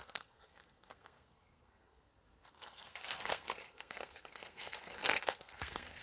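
Jewellery packaging crinkling as it is handled, starting about three seconds in with a run of crackles and a sharp one near the end.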